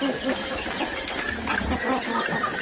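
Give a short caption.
Chickens clucking, with scattered knocks.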